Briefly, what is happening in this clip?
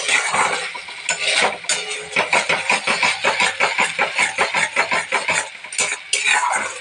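A metal spatula scraping and clattering against a metal wok as thick vermicelli kheer is stirred briskly, with the syrup sizzling underneath.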